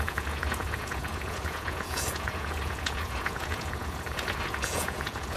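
Mala hot pot simmering, with a steady fine crackle of small bubbles. Twice there is a short slurp as noodles are eaten.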